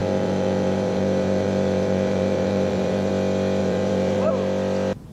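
Air compressor running in the background, a steady hum that cuts off suddenly about five seconds in.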